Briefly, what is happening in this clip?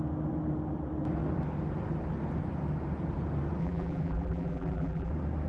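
Steady jet cabin noise inside a Boeing 737-700 in cruise: rushing airflow over the fuselage and the hum of its CFM56-7B turbofans.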